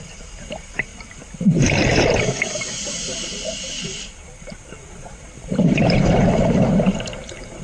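Scuba diver breathing through a regulator underwater: two loud bursts of exhaled bubbles, about one and a half seconds in and again about five and a half seconds in, with a hiss of air through the regulator for about two seconds after the first.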